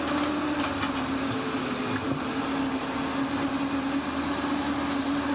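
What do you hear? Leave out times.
Diesel engines of tracked excavators running steadily under digging work, a continuous drone whose pitch drifts slightly up and down.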